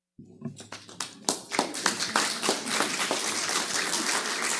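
Audience applauding: the sound cuts in abruptly about half a second in on scattered claps, which build within a second into steady applause with voices mixed in.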